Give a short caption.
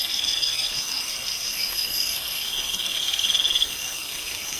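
Night insect chorus of crickets trilling.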